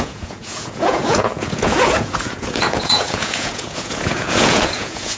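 Zipper being worked and heavy nylon fabric rustling on a padded recovery-gear bag as gear is pulled out of it, in uneven rasps with one sharp click near the middle.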